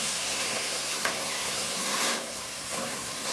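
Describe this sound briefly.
Diced bell peppers, onions and celery sizzling in a hot enamelled pot while a wooden spoon stirs them, with short scrapes of the spoon against the pot under a steady hiss.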